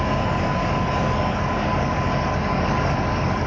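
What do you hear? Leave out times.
Tractor-driven thresher running steadily, powered through a shaft by a New Holland 480 diesel tractor: a continuous loud mechanical drone of engine and machine with a thin steady whine over it.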